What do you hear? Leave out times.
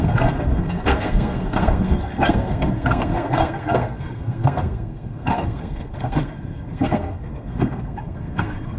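Alpine coaster sled running fast on its steel tube rails.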